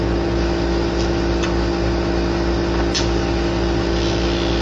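Steady low electrical hum and hiss of room tone, with a few faint short ticks, the clearest about three seconds in.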